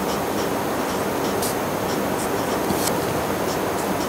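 Marker pen writing on paper: a few faint, short strokes against near-silent room tone.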